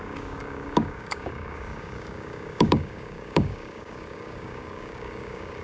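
Fishing rod and reel being handled and cast aboard a kayak: a few short, sharp clicks and knocks, with a close pair in the middle, over a steady low hum.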